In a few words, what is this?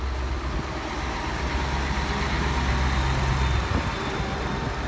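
gravel dumping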